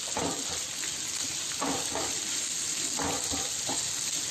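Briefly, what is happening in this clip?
Sliced small onions frying in hot oil in a non-stick wok.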